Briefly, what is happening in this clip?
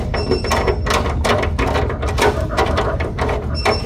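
Small metal clicks and taps of surgical hemostats holding a screw while it is fed up into a hole in the infant warmer's bed frame and started by hand.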